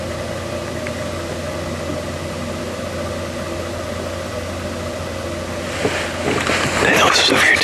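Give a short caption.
Hushed whispering between people inside a parked truck's cab, in two stretches, over a faint steady hum.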